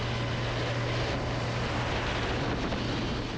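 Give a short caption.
Motorcycle engine droning steadily while riding, under a rush of wind and road noise.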